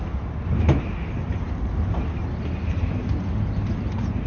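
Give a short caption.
Bicycle rolling along a wooden plank boardwalk: a steady low rumble from the tyres on the boards.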